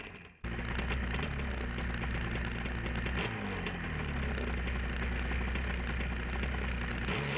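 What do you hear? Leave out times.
Off-road vehicle engine at high revs.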